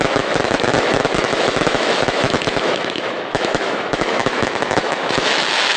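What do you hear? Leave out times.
Fireworks finale.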